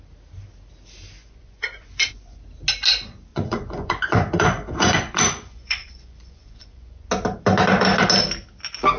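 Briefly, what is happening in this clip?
Metal burner caps and black pan supports of a glass-top gas hob being set back in place one after another, in a run of separate knocks and clatters against the glass.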